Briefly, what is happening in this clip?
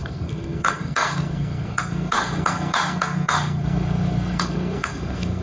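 Hand wrench clicking and clinking against the bolts of a manual gearbox case as it is unbolted.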